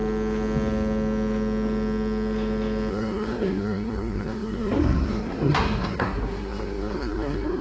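Steady electrical hum with many even tones stacked together, broken in the second half by several sharp knocks, the loudest near the end.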